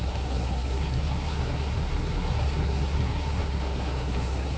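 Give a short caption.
1917 Ford Model T's four-cylinder side-valve engine running steadily with a low drone, heard from the seat of the moving car.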